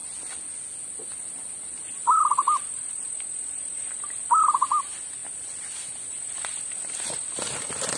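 Zebra dove (perkutut) cooing twice, each call a quick run of four or five pulsed notes lasting about half a second, over a steady high-pitched whine in the background.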